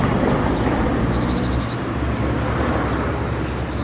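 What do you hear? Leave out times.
Outdoor ambience.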